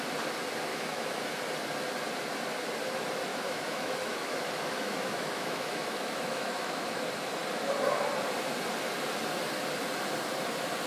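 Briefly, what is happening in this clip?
Steady mechanical roar.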